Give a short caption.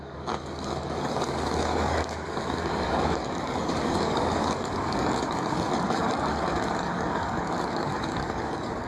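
Electric arc from a homemade microwave-oven-transformer metal melter, burning through a piece of metal.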